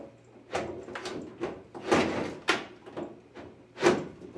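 Sheet-metal front cover panel of an electric furnace being fitted back into place: a run of irregular metal knocks and scrapes, about six of them.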